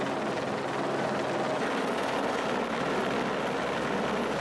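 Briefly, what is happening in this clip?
Helicopter hovering with a load slung on its long line, its rotor and engine running steadily.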